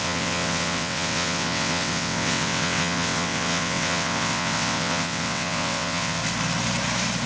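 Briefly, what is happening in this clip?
ASV RC100 Posi-Track compact track loader's diesel engine running hard under load while its front mulching head shreds dense overgrowth. A steady, slightly wavering whine sits over the engine note.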